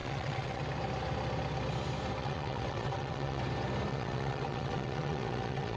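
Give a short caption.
Tractor's diesel engine idling steadily, heard from inside its cab.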